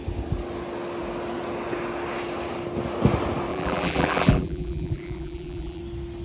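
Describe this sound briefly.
Clothes dryer's exhaust blower running behind a lint-clogged wall vent: a steady hum with rushing air and a few small clicks.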